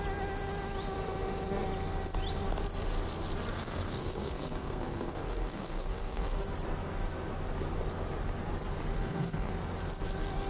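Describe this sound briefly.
Insect sounds in summer grass: the steady buzzing hum of a flying insect's wings, wavering in pitch and fading now and then, over rapid high-pitched chirping of grasshoppers and crickets in repeated bursts.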